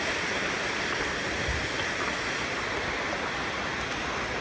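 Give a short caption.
Steady rushing of a mountain river's water over rocks.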